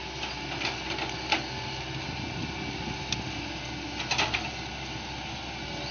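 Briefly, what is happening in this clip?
Hitachi crawler excavator's diesel engine running steadily as it works its hydraulic grapple, with scattered sharp clacks while the grapple handles cut sugar cane.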